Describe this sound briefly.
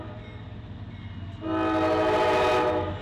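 Norfolk Southern AC44C6M diesel locomotive sounding its horn in a series of long and short blasts for a grade crossing as it approaches, over a low engine rumble that grows louder.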